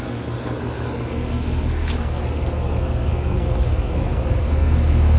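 Outdoor heat pump condensing units running in cool mode: a steady low compressor and fan hum that grows louder toward the end as the microphone nears a unit's grille.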